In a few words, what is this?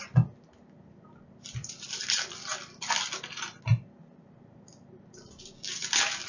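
card packs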